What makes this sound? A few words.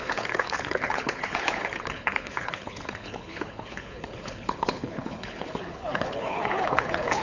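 applause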